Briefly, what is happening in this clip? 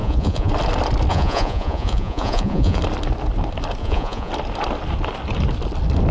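Mountain bike riding down a dirt trail: tyres rolling over dirt and stones and the bike rattling over bumps, under a steady rumble of wind on the action camera's microphone.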